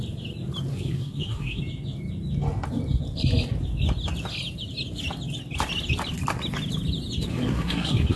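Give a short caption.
Young chicks peeping continuously, many short high calls overlapping one another.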